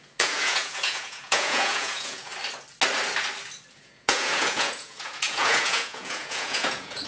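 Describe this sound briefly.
Hammer smashing the screen and casing of a small Magnavox CRT television–clock radio.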